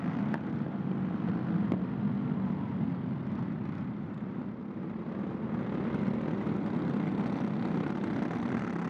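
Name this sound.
kart engines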